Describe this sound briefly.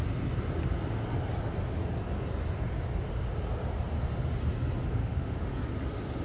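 Steady low rumble of airliner engine noise.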